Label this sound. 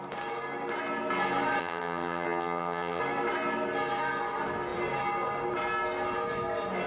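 fireworks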